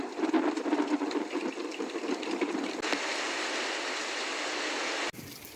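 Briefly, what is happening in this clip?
Heavy rain and storm noise.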